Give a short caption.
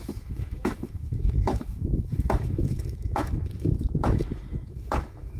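Firewood being chopped.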